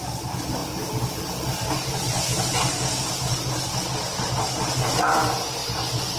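Carrot roller washing machine running with water spraying from its nozzle bars onto the carrots: a steady motor hum under continuous hissing spray. A short louder knock comes about five seconds in.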